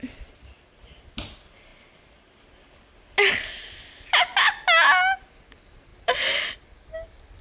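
Two soft knocks, then, from about three seconds in, short bursts of high-pitched laughter and squealing with a wavering pitch.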